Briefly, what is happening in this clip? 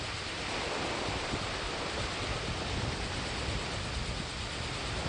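Steady wind buffeting the microphone, mixed with the wash of waves on the shore.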